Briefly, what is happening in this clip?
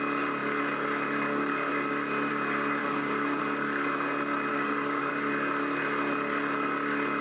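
Proxxon FF 250/BL micro milling machine running at a steady speed of about 2000 rpm.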